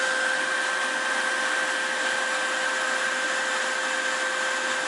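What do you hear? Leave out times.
A router spindle running steadily on a home-built CNC machine as it cuts foam, together with a shop vac drawing the dust off through a hose.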